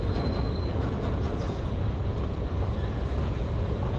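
Heavy construction machinery running with a steady deep rumble: a truck-mounted crane's diesel engine with its pile-driving rig for H-beam piles.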